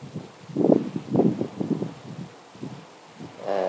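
Handling noise from a handheld microphone: a few soft, irregular rubbing bumps in the first two seconds. A voice begins just before the end.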